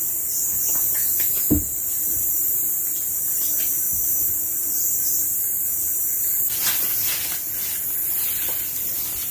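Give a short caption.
A steady high-pitched chorus of forest insects.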